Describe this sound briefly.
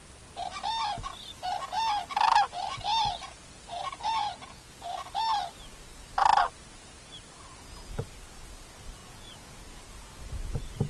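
Cranes calling in flight.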